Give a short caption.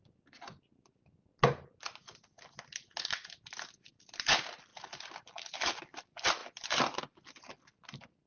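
Upper Deck Series 2 hockey card pack wrapper being torn open and crinkled.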